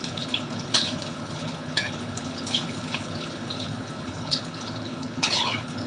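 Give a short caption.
Diced chicken frying in oil in a wok, sizzling, with a metal spoon and slotted skimmer clicking and scraping against the pan as the pieces are stirred.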